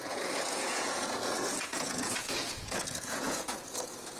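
Skateboard wheels rolling on rough asphalt, then several sharp clacks of the wooden board against the ground around the middle, one much louder than the rest, before the rolling settles down again.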